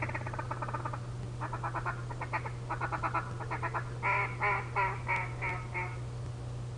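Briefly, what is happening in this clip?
A duck call with a burnt-hedge (Osage orange) wood barrel and acrylic insert being blown in demonstration: single quacks.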